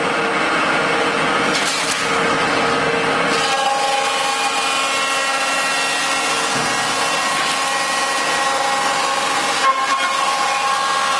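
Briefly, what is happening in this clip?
Electric-motor-driven log sawdust machine running, chipping wood logs into sawdust with a steady mechanical whine.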